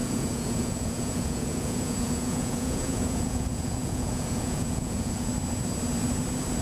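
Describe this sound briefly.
A small drone's electric motors and propellers hum at a steady pitch, close to the microphone, over a rumbling rush of air noise.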